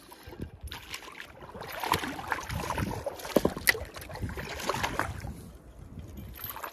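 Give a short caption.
Hooked landlocked salmon thrashing and splashing in shallow water at the bank as it is landed.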